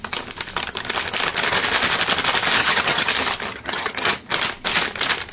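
A plastic packet of gram flour (besan) crinkling and crackling in quick clicks as it is tipped to pour flour into a measuring bowl, with a few louder snaps near the end.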